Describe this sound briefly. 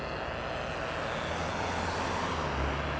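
Steady static from a portable AM radio tuned to 520 kHz, picking up power-line interference noise.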